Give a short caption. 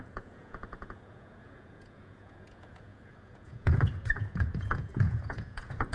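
Table tennis ball being bounced a few times before a serve, a short pause.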